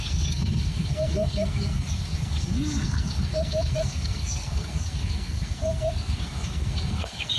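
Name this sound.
horse hooves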